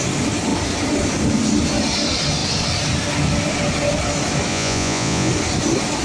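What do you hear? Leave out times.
Automatic train washing plant running: rotating brushes scrubbing the side of a passenger coach while water jets spray, a steady rushing noise.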